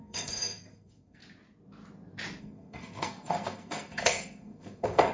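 A metal spoon clinks once against a glass mixing bowl about half a second in, with a short high ring. Later comes a run of soft knocks and taps from kitchen things being handled.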